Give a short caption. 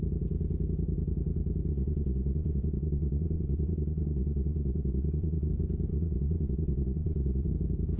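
Polaris RZR side-by-side engine running at a steady low-speed drone while the machine drives along the trail.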